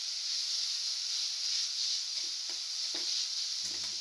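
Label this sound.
frying pan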